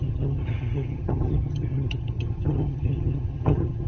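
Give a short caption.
Moving passenger train heard inside the carriage.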